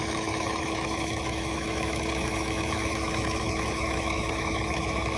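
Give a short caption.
Scale-model stone crusher running steadily, its electric motor and belt-driven toothed crushing rollers working through gravel.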